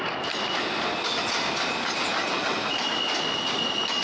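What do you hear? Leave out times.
R160B subway train pulling into an elevated station.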